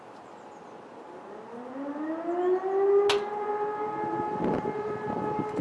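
Hörmann E57 electromechanical civil-defence siren winding up for a test alarm: its tone rises in pitch over a second or two and settles into a loud, steady wail. Crackling wind noise hits the microphone near the end.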